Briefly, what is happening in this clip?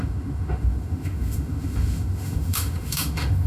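Steel hand tools clinking and clicking as a socket, extension and torque wrench are fitted and worked on a motorcycle's final-drive drain plug: about eight separate sharp clicks.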